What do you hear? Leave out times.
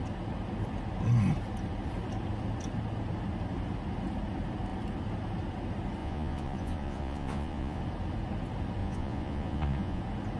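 Steady hum and airflow of a car's air conditioning with the engine idling, heard inside the cabin.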